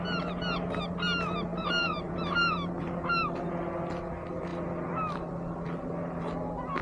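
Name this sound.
bird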